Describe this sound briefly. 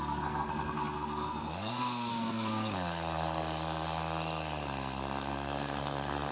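FM-80 two-stroke motorized-bicycle engine with a mini expansion chamber running under way, its revs slowly rising and falling.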